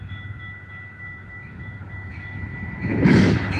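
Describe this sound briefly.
Metra commuter train with bilevel stainless-steel cars.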